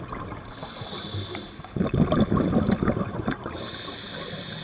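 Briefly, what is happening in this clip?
Scuba regulator breathing underwater.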